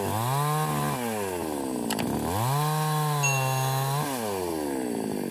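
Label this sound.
chainsaw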